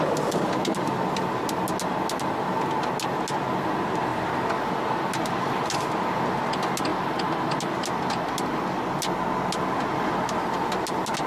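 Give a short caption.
Interior sound of a BMW 118i (F20) at motorway speed: its 1.5-litre three-cylinder turbo engine, with steady tyre and wind noise and a steady hum, slowly getting louder. Many short sharp ticks cut through, growing more frequent.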